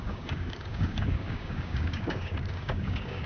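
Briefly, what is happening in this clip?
Sailing yacht's sheet winch being cranked with a winch handle, its pawls clicking rapidly and unevenly over a heavy rumble of wind buffeting the microphone.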